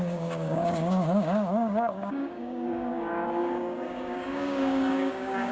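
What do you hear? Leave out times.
Hillclimb rally car engines revving hard, the pitch climbing and dropping again and again through gear changes and lifts for corners. The sound jumps abruptly a few times as it switches from one car to the next.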